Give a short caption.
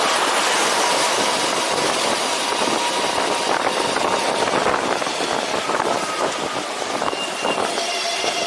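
Whine of a personal electric vehicle's motor while riding. It is one steady tone that slowly rises in pitch, heard over wind and road noise with frequent small rattles and knocks.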